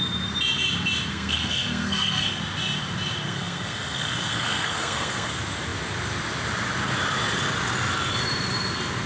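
Road traffic noise: a steady rumble of passing vehicles. About half a second in comes a quick run of short high-pitched beeps lasting a few seconds.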